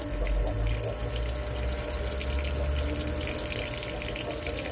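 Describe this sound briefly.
Top-loading washing machine filling.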